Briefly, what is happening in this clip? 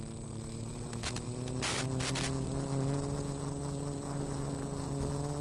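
Quadcopter's four brushless motors and props buzzing in flight, the pitch drifting a little up and down with throttle.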